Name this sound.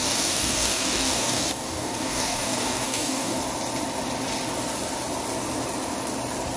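sizzling steak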